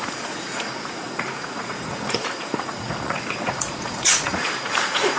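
Chopsticks clicking lightly against a pan of hot pot and the food in it, in scattered small taps, with one sharper click about three and a half seconds in.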